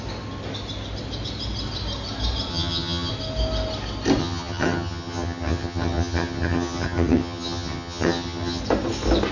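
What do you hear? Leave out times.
Scattered light clicks, taps and knocks of a monitor stand neck being handled and attached to the plastic back of an LED monitor, with faint birds chirping in the background.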